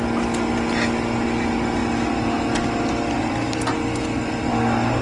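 A steady mechanical hum holding a few even tones, with several light clicks and taps from hands working around the engine bay.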